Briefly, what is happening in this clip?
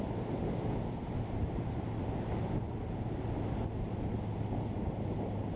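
Heavy wind rushing over a motorcycle-mounted action camera's microphone at road speed, with the motorcycle's engine droning steadily beneath it.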